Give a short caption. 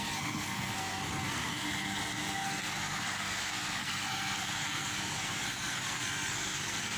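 Farm tractor's diesel engine running steadily under load while pulling a rotary tiller that churns soil and plant debris.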